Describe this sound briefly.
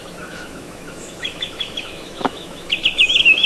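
Forest songbirds chirping and singing, with many short high calls.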